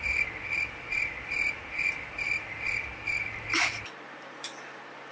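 Cricket chirping, a regular high chirp about three times a second. It stops just before a sharp click a little under four seconds in.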